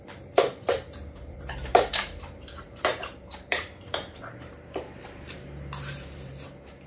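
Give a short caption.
Eating sounds.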